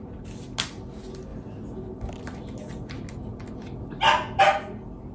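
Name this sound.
dog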